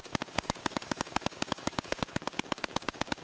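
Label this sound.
rifle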